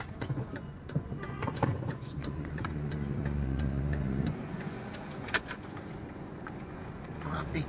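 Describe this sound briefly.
Inside a moving car.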